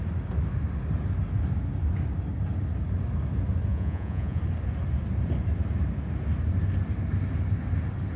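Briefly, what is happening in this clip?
Freight train cars rolling past: a steady low rumble of steel wheels running on the rails.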